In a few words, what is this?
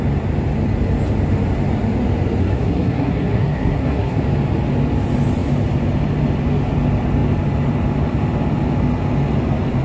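street traffic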